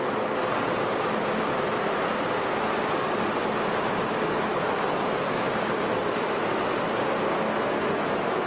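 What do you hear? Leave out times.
Steady rumble and hiss of an R32 subway train standing at an underground station platform.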